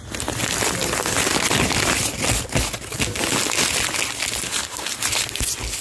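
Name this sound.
plastic bag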